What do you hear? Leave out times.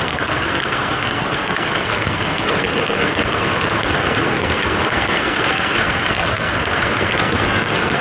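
Model freight train running on its track, picked up by a camera riding on one of its wagons: a steady rolling rattle of wheels on rails with many small irregular clicks.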